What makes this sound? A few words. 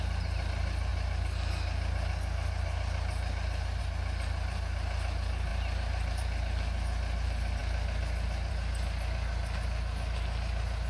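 diesel locomotive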